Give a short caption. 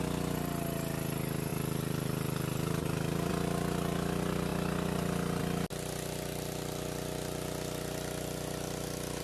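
Small engine of a 500cc water pump running steadily.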